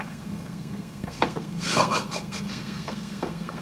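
Close-up mouth sounds of a person chewing sweets: soft lip smacks and clicks, with a breathy burst from the mouth or nose about two seconds in.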